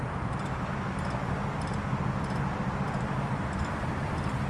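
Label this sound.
engine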